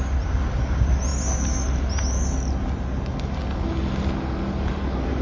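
Steady low engine rumble with a faint hum, and two short high bird chirps about one and a half seconds in.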